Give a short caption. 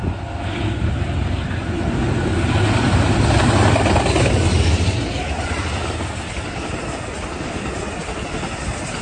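Passenger train passing.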